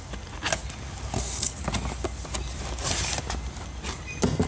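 Cardboard box being handled and its flaps pulled open: scattered light rustles, scrapes and taps, with one sharper knock near the end.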